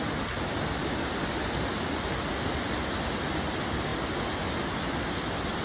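Fast-flowing river rushing: a loud, steady wash of water noise with no breaks.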